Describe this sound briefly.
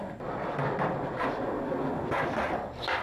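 Skateboard wheels rolling on concrete, with repeated sharp clacks of the board's nose popping off the ground and the board landing as nollie 180s are done.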